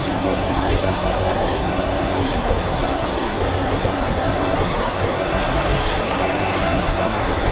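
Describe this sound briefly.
City traffic on a snowy street: a steady wash of cars and taxis driving past on slushy road.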